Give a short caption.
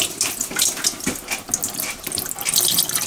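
Water poured from a stainless steel kettle splashing over a brook trout held in the hand and into a stainless steel sink, rinsing the cleaned fish.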